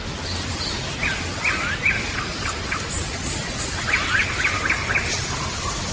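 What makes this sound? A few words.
bird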